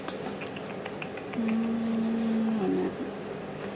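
Light clicks and scrapes of a metal soup can being turned over in the hand, followed in the middle by a woman's long hummed 'mmm' while she reads the label.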